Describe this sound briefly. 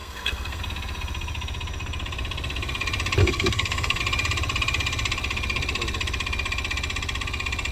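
Yamaha motorcycle's air-cooled single-cylinder engine running at idle with a loud top end, the riders' complaint, though its oil has been checked and is fine.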